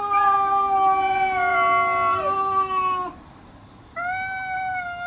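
Two cats yowling at each other in a territorial standoff. Two long, drawn-out yowls overlap for about three seconds and stop together. After a short pause, a single long yowl starts a little past four seconds.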